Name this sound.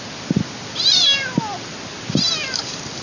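kitten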